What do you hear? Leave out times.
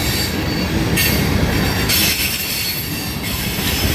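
Freight train of tank cars and open hoppers rolling past close by: a continuous rumble and clatter of steel wheels on the rails.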